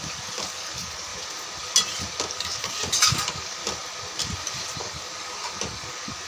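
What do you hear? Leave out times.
A spatula stirring thick chicken and potato curry in a frying pan, with scattered clicks and knocks against the pan over a steady background hum.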